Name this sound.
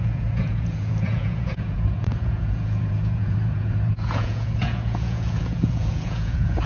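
food mixing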